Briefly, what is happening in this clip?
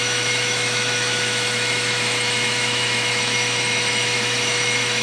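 Router in a router table and the vacuum on its fence dust port running together with a steady whine.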